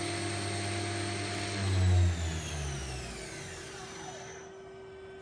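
Daewoo Puma 150G CNC lathe spindle running steadily at 6000 RPM, which the seller calls very healthy. About one and a half seconds in it swells briefly, then winds down, its whine falling in pitch until it stops. A steady lower machine hum remains.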